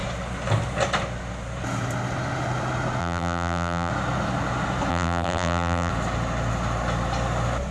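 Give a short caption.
Caterpillar hydraulic excavator's diesel engine running steadily.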